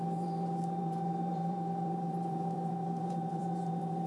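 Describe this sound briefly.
Airbus A319 cabin noise while taxiing: the engines' steady hum and rumble.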